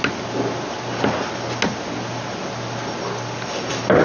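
Small metal hardware being handled: a few sharp light clicks as the nuts come off a wire take-up eye bolt, three in about two seconds, then a louder knock near the end as the parts meet the table and quadrant.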